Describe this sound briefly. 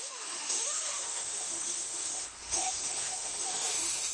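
Air-powered wire brush running against frame-rail steel, its pitch dipping and wavering as it is pressed into the metal, cleaning it to bare metal ahead of welding.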